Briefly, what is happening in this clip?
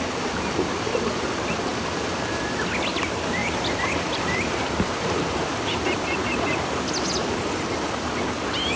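River water rushing steadily.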